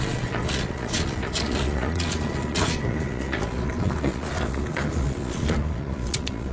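Plastic hose nut being unscrewed by hand from a washing machine's water inlet valve: scattered small clicks and plastic rubbing on plastic, over a low steady hum.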